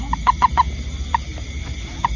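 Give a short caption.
A toad held in the hand giving short clucking chirps in quick runs of three to five, several runs in a row: the release call that a toad makes when grasped around the body.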